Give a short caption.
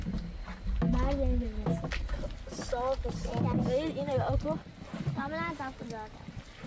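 Children talking in short, high-pitched bursts.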